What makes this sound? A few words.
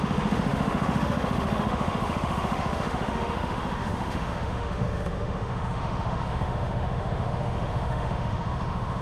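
truck engine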